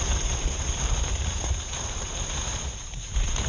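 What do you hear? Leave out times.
Wind buffeting the microphone of a point-of-view camera during a fast downhill ski run: a loud, rumbling rush. Mixed in is the hiss and scrape of skis cutting through soft snow, dipping briefly a few times between turns.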